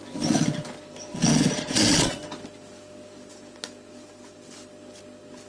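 Sewing machine stitching through layers of quilted jacket fabric in three short runs in the first two and a half seconds, the last the loudest. A single sharp click follows near four seconds, over a steady low hum.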